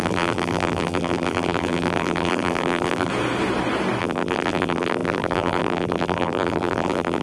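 Kurobe Gorge Railway trolley train running through a tunnel, heard from inside an open-sided passenger car: a loud, steady rumble of the running train that never lets up.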